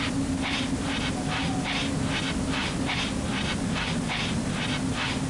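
Footsteps crunching through snow, an even walking rhythm of about three steps a second, over a faint steady hum.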